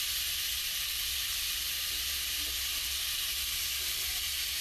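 Pork pieces with ginger and onion sizzling steadily as they brown in a pot, over a low steady hum.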